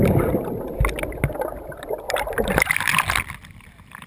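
Pond water churning and bubbling, heard underwater just after a plunge, fading over the first couple of seconds with scattered knocks. A short burst of splashing comes about three seconds in as the swimmer comes up at the surface.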